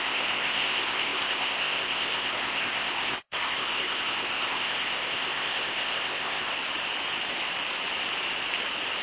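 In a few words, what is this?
river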